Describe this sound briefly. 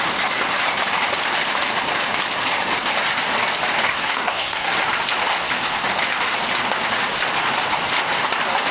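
Hail falling steadily and heavily, a dense, continuous patter of many small hits.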